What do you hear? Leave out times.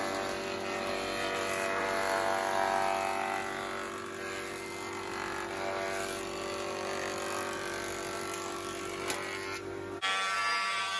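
Jointer running as a glued-up pallet-wood slab is pushed over its cutterhead: a steady motor whine with the hiss of the knives planing the wood.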